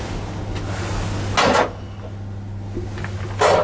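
Inside a KONE hydraulic elevator car: a steady low hum with two loud, short clunks about two seconds apart.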